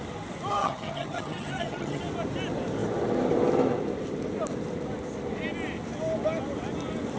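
Distant shouts and calls from voices across an open field, over a steady rumble of wind on the microphone that swells for about a second around the middle.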